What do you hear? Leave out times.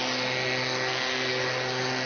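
Handheld gas leaf blower engine running at steady high throttle.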